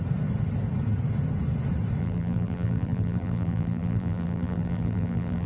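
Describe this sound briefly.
Steady cabin noise of a Boeing 737-800 climbing after takeoff: its CFM56-7B turbofan engines at climb power and the rush of air, heard from inside the cabin, heaviest in the low range and unchanging throughout.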